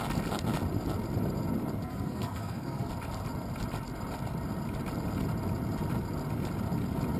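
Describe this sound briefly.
Steady low rumble of wind and road vibration on a handlebar-mounted GoPro Hero 2 riding on a moving bicycle, rising and falling a little.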